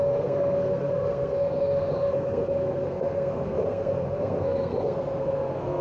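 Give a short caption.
Alstom Citadis tram running at speed, heard from inside the passenger saloon: a steady whine from the electric traction motors over the rumble of wheels on rail.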